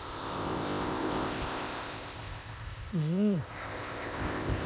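Small waves breaking and washing up a gravelly shore: the surf swells about a second in and then eases off.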